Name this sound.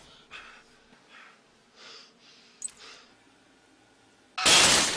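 noise burst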